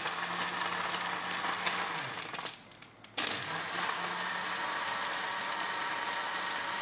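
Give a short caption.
Electric jug blender running, blending chopped plums, peaches, water and ice cubes into juice.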